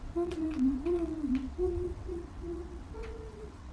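A young woman's closed-mouth "mm-hm, mm-hm" hums while eating, a string of short hummed syllables rising and falling over about three seconds, with a few faint light clicks.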